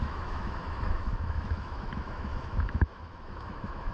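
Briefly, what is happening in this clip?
Whitewater rapids rushing steadily.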